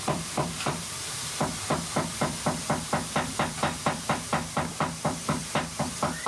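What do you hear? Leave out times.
Power sander with a disc pad running steadily against the steel hammer head, with a slight wavering whine.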